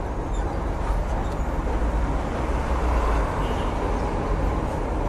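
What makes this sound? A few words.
traffic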